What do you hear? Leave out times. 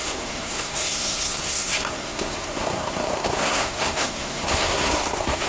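Hands rubbing and smoothing paper down onto cardstock: a run of dry brushing swishes of uneven length.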